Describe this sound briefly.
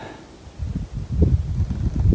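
Wind buffeting the microphone in irregular low gusts, with a few soft breaths.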